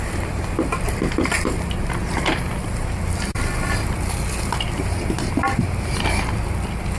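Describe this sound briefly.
A metal spoon scraping and knocking against a metal pot as cooked rice is scooped out onto a serving tray: scattered light clicks and scrapes.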